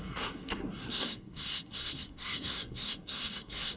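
Aerosol battery terminal protector spray hissing in a series of short bursts, a few a second, as it is sprayed onto the battery terminals and cable ends.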